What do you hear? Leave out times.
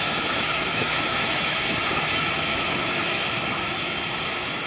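An Airbus A320's jet engines at takeoff power during its takeoff roll: a loud, steady roar with a high whine.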